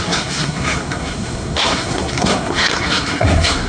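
Clatter and knocks of a heavy wheeled welding cart being pushed through a tight doorway, with several sharper knocks and a deeper thump near the end.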